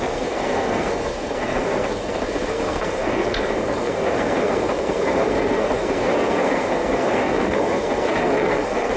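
Steady rumble of a moving passenger train heard from inside the railway car, with a couple of faint clicks about three to three and a half seconds in.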